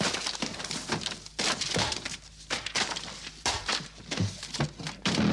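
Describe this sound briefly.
Gloved hands pulling LP records and papers off a shelf: paper and cardboard sleeves rustling, crumpling and tearing, with frequent sharp knocks and thuds.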